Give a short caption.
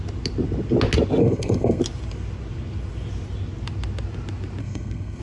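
Light clinks and knocks of kitchenware as a teaspoon of hot sauce is measured into a ceramic mixing bowl with a plastic measuring spoon.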